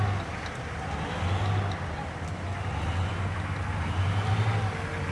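Tracked armoured vehicle driving over sand: a low engine and running-gear rumble that swells and fades, with a wavering squeal over it.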